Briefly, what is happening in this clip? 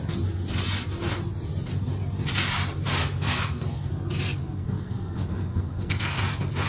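Hands crumbling and crushing dry sand-cement chunks: irregular gritty crunches, with grains rubbing and trickling onto a bed of loose powder.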